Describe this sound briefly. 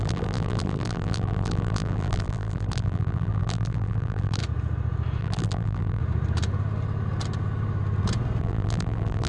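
Walk-behind rice transplanter running while it plants seedlings: a steady small-engine hum that shifts pitch slightly a couple of times.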